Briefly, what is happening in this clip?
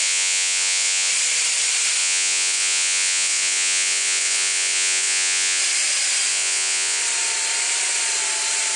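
An electric drill in a homemade drill press runs steadily while a ball-cutting bit bores a ring into a wooden plank to cut out a wooden ball.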